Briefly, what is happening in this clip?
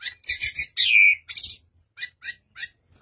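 Captive Bornean white-rumped shamas singing: a varied string of loud, clear whistles, quick trills and short runs of repeated notes.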